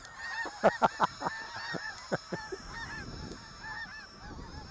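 A flock of snow geese calling as they fly over: many overlapping honks, densest a second or two in and thinning out toward the end.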